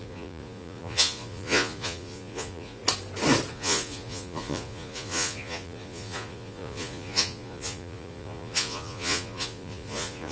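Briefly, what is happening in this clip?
Close-miked chewing and lip-smacking of someone eating glazed braised chicken wings, with many quick wet clicks of the mouth and now and then a light clack of chopsticks.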